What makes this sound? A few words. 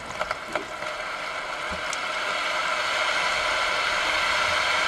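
pouring water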